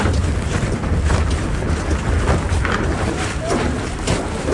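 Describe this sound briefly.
Wind buffeting the microphone with a steady low rumble, over irregular footsteps and knocks on a metal pontoon and gangway.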